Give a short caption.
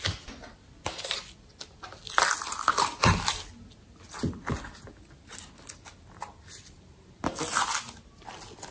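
Glossy slime being peeled out of a plastic crab-shaped mould tray and pressed onto a dish of glitter and sprinkles: sticky peeling sounds in irregular bursts, with the plastic tray being handled.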